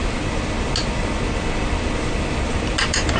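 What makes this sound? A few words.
plastic clips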